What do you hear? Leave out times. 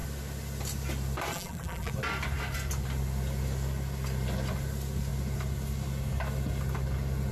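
A steady low mechanical hum, like an idling engine.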